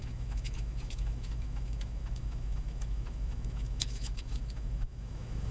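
Scattered small clicks and light rattles of fingers handling a plastic lighter part and thin wires, with a short cluster of sharper clicks about three and a half seconds in, over a steady low hum.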